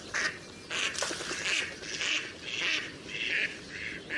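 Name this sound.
duck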